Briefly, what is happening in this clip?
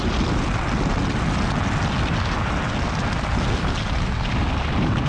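Steady, loud rushing rumble of wind on the microphone of a handlebar-mounted camera while a fat-tyre electric bike is ridden over snow.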